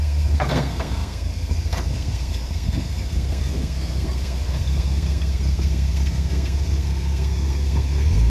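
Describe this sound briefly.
Volvo C304 (TGB13) truck engine running steadily while its hookloader arm hooks and drags a flatbed up onto the truck.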